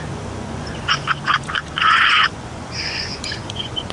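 Excited, breathy whispered laughter in a quick run of short bursts about a second in, then a longer hissing breath or whispered exclamation around two seconds.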